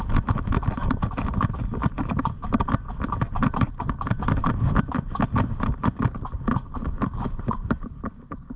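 Pony's hooves clip-clopping in a quick, steady run of hoofbeats over a low rumble. The hoofbeats thin out and stop about eight and a half seconds in.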